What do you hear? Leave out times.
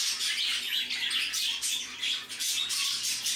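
Several pet budgerigars chirping and chattering without a break in quick, high twitters, with a few dull low thumps.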